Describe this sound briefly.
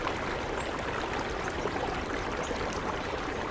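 A mountain river rushing steadily.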